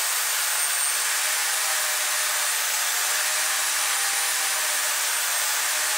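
Table saw running steadily, a low, even whirring hiss with a faint motor whine.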